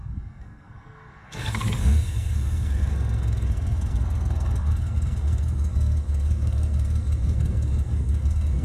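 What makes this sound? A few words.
motorcycle engine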